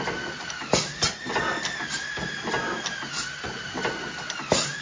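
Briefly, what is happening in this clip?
Blackstone hit-and-miss oil engine running.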